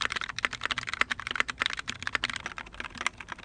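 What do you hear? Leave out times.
Continuous typing on a Tastierarossa 60% mechanical keyboard with GMK keycaps, top-mounted with an aluminium plate and no foam.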